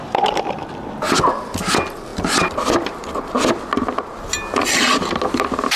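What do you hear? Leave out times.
Kitchen cleaver slicing pumpkin into strips on a wooden chopping board.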